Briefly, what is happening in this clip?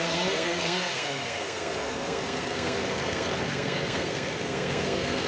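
Two-stroke chainsaw engine running, revved up and back down several times over a steady idle.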